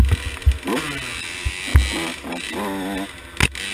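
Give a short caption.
A KTM 85 SX two-stroke dirt bike engine with a big bore kit, revving up and falling back again and again as the rider works the throttle through the trail, with frequent short low thumps.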